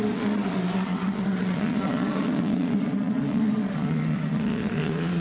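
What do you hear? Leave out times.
Several rallycross cars running hard through a corner together, their engine notes overlapping and rising and falling in pitch over the hiss of tyres on loose dirt.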